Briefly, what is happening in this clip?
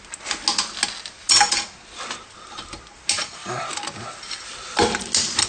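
Pliers clicking and clinking against the steel return spring and handbrake cable end on a drum-brake backing plate as the cable is worked loose. The clicks are scattered and sharp.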